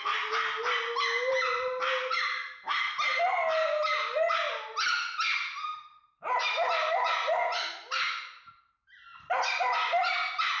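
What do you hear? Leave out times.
A German Shepherd puppy gives a string of short, high barks.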